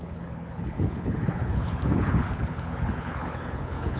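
Wind buffeting the microphone, with rustling handling noise, swelling about a second in and easing off toward the end, over a low steady hum.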